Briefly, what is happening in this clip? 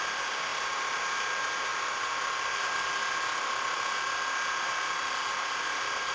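ABM double-needle quilting machine running, its two-needle sewing head stitching across the quilt frame.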